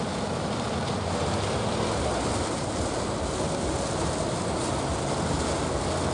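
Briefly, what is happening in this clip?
Heavy thunderstorm rain on a vehicle, mixed with its road noise, heard from inside the cabin as a steady rushing.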